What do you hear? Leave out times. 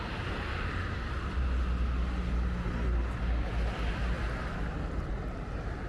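Outdoor traffic noise.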